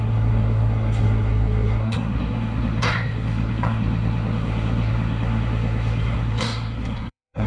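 Steady low mechanical hum, like an engine or generator running, with a few sharp knocks and clinks on top.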